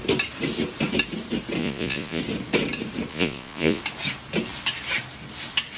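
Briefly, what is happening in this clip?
A metal Chinese ladle scraping and clanking against an iron wok as fried chicken and chopped scallions are stir-fried, with the food sizzling.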